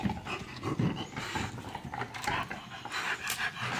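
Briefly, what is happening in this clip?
American bully dogs panting while they play-wrestle and mouth at each other, with a few light clicks and knocks from the scuffle.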